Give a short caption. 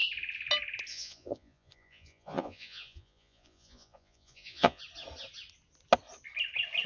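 Songbirds chirping and singing in short repeated phrases, with scattered sharp clicks and taps of cooking utensils on a pan and a cutting board.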